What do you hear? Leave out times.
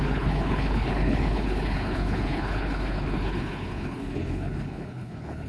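A vehicle engine running steadily.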